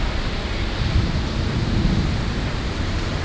Thunderstorms, Traffic Sound, At the junction
Keelung City, Taiwan, 18 July 2016